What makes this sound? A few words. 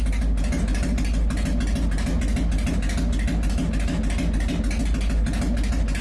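motorcycle engine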